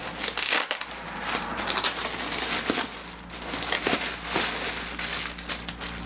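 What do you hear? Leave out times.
Clear plastic packaging bag crinkling and crackling continuously as it is handled and pulled open to free a stuffed plush toy.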